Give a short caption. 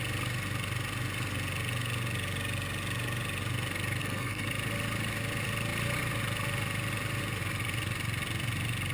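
ATV engine running steadily at low speed while crawling through deep mud, heard close up from the rider's helmet.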